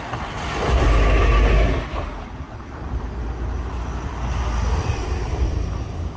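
A motor vehicle driving past on a paved town street, a rushing sound with low rumble that peaks between about a half and two seconds in, then eases to a steady background of street traffic.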